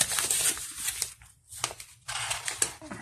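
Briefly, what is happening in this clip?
Paper pages of a colouring book rustling and sliding under the hands in irregular bursts as the book is handled and a page is lifted at its corner.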